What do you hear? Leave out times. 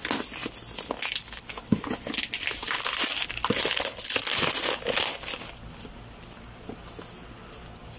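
Plastic shrink-wrap being torn and crinkled off a tablet box.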